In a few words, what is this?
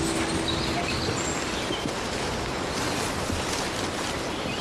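footsteps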